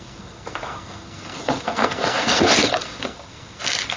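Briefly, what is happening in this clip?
Packaging being handled: light knocks and clicks as a foam lid and cardboard box are moved.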